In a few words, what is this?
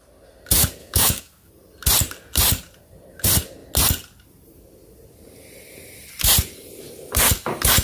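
spray paint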